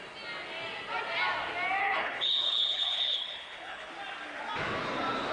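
Voices of the crowd and coaches echo in a gymnasium. About halfway through, a single steady high-pitched whistle blast lasts about a second. Near the end the crowd noise jumps abruptly louder.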